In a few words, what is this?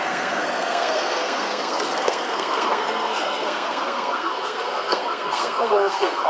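siren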